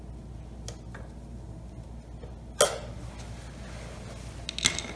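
A few light clicks and taps, two louder ones about two and a half and four and a half seconds in, from a screwdriver turning and being drawn out of the throttle adjustment screw in a portable generator's plastic case, over a faint low hum.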